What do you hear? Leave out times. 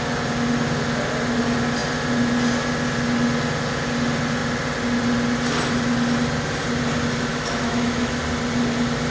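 Steady drone of a running motor with a low, slightly pulsing hum. A few light metal clicks come and go as engine parts are handled.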